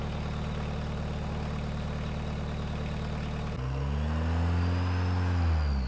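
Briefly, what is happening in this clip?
VW Rabbit turbodiesel engine running at a steady idle.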